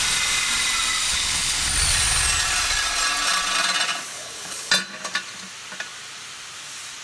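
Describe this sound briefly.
Angle grinder with a cutoff wheel slicing through a cast-aluminum GM 8.1 big-block intake manifold, a steady high hiss.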